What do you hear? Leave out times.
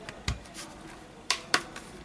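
Plastic snap clips of a Lenovo Yoga Tab 3's housing clicking into place as the edges are pressed shut.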